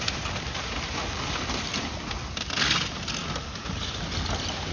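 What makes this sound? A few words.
truck; demolition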